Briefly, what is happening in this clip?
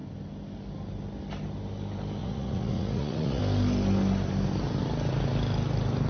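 A motor vehicle passing by.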